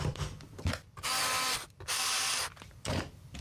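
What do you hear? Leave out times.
Screwdriver fastening the screws of a guitar's control-cavity cover plate: a run of small clicks and taps.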